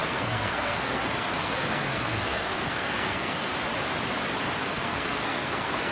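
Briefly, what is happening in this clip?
Waterfall spilling down a rock cliff into a stony stream, a steady, even rush of falling and running water.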